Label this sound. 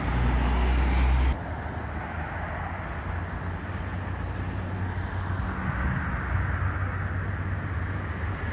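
traffic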